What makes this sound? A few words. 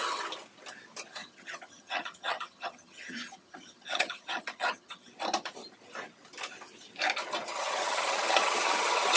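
sewing machine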